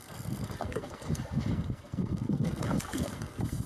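Wind buffeting the microphone in uneven gusts over water lapping against the side of a small boat.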